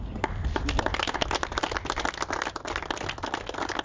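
A small crowd applauding by hand: dense, irregular clapping that starts about half a second in.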